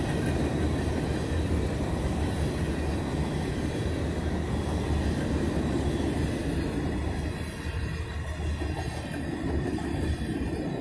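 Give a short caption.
Steel gondola cars of a freight train rolling past close by: a loud, steady rumble of steel wheels on the rails, with a faint high-pitched wheel squeal.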